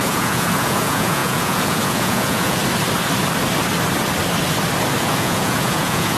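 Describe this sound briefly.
Bubble-type fruit and vegetable washer running: a steady, even rush of churning, spraying water with a low hum underneath.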